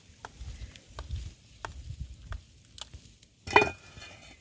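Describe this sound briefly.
A metal spoon stirring and scraping in a small enamel mug, with light scattered clinks.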